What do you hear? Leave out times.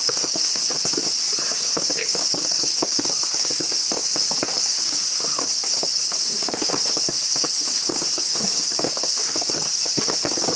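Steady high-pitched chorus of insects, unbroken throughout, with a few faint small clicks and rustles of food handling at close range.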